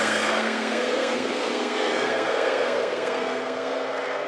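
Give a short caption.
A city bus driving past close by, its engine running with a steady low hum over road noise.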